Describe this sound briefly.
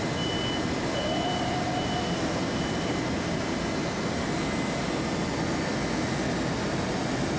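Long Island Rail Road M-7 electric multiple-unit train standing at a station platform with its doors open, its equipment running with a steady, even rush of noise.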